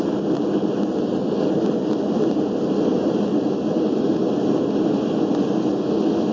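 Steady rumble inside the cabin of a Boeing 757 on its landing roll, from the engines, airflow and wheels on the runway, a little louder about half a second in.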